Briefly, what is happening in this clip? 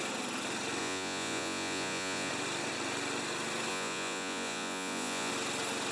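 Tecumseh 6.5 HP VLV single-cylinder four-stroke lawn mower engine running steadily, its pitch wavering a little. It is running on a homemade governor rod whose length was a first guess.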